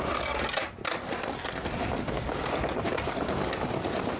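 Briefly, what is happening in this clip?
Skateboard on rough tiled pavement.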